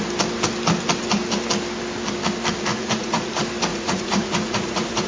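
Felting needle stabbing repeatedly into wool on a burlap-covered felting pad: soft, even ticks about five a second as the wool is firmed and shaped.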